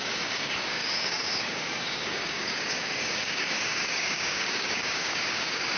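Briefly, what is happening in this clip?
Insects trilling in a steady high drone.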